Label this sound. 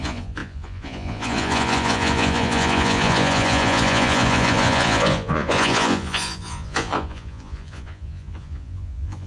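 sewing machine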